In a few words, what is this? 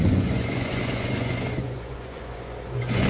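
sewing machine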